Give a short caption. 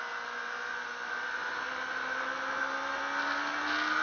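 Yamaha R6 sport bike's inline-four engine heard onboard at track speed.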